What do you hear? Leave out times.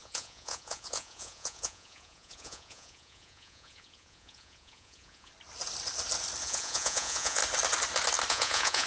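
LEGO Technic tracked RC vehicle, driven by two LEGO XL motors, with its plastic tracks and drivetrain clattering in a fast, dense run of clicks as it crawls through a shallow stream.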